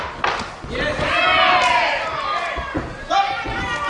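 Two sharp smacks of kickboxing strikes landing, about half a second apart, followed by loud shouting from ringside.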